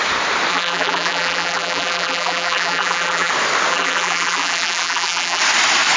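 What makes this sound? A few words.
fountain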